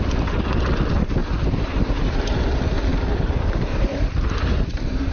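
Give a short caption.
Mountain bike ridden fast down a dirt jump trail, heard from a handlebar-mounted camera: wind buffeting the microphone over the steady low rumble of the tyres and bike on packed dirt, with a few brief lulls.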